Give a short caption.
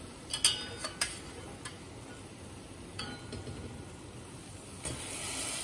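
Steel ladle clinking against a stainless steel pot while it is moved through sugar syrup and kala jamuns: a few scattered sharp clinks, a brief swish.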